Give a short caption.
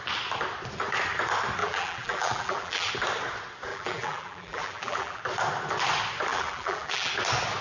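Table tennis ball being struck back and forth in rallies.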